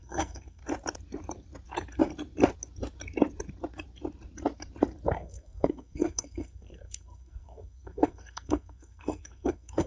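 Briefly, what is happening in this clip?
A person chewing and crunching food, with irregular crisp crunches throughout.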